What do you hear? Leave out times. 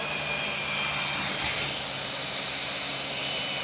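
Miele vacuum cleaner running steadily with a whine, its floor head pushed back and forth over tile, scraping along and sucking up dry plant debris.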